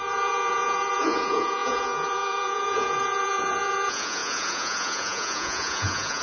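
Vehicle horn sounding in one long, steady blast that cuts off abruptly about four seconds in, followed by a steady outdoor background of traffic and voices.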